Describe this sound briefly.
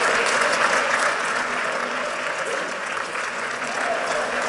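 Audience applauding, many hands clapping.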